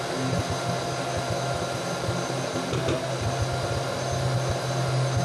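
A small motor, likely a workshop power tool, running steadily with a constant whine. There is one brief knock about three seconds in.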